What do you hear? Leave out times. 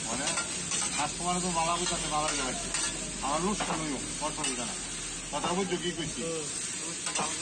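Metal spatula scraping, knocking and stirring chopped onions and vegetables on a hot flat iron griddle, over a steady sizzle of frying oil. The strokes come quickly and unevenly throughout, some with a short squealing scrape of metal on metal.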